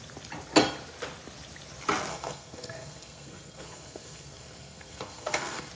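Homemade beef patties frying in a pan of hot oil, a steady sizzle, broken by a few sharp handling noises: a loud knock about a second in, and shorter ones near two seconds and near the end.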